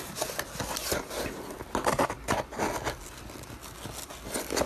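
Scissors snipping and scraping at the sealed tape of a small cardboard shipping box, with the cardboard rattled as it is handled; a few sharp clicks, with a quieter stretch past the middle. The seal is hard to cut through.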